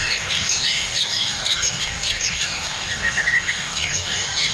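White-rumped shama singing: fast, varied whistled phrases with quick rising and falling notes, overlapping with a dense chorus of other songbirds.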